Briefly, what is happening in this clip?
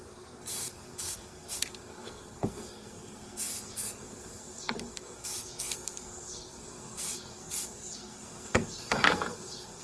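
Aerosol spray-paint can spraying in many short bursts, paint going onto a welded steel-wire basket frame.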